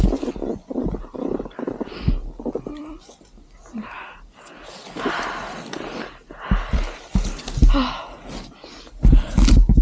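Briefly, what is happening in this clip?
A skier breathing hard from the effort of deep powder, in uneven bursts, with low thumps and rustling on the camera's microphone.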